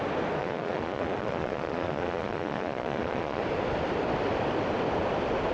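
Steady rush of river rapids, white water running fast over a shallow stony bed.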